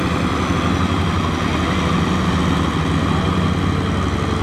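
Kubota M6040SU tractor's four-cylinder diesel engine running steadily under load, at an even pitch, as it hauls a loaded rice trailer while nearly stuck in mud.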